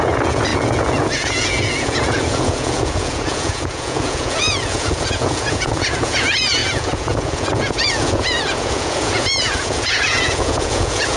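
A flock of laughing gulls calling, with short rising-and-falling cries coming in scattered bunches from about four and a half seconds in, over a steady rush of wind and surf.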